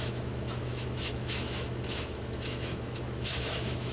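Fingertips rubbing self-adhesive stress-crack tape down onto a wall corner, pressing it firmly along the edges: several faint scratchy strokes, the clearest about three and a half seconds in, over a steady low hum.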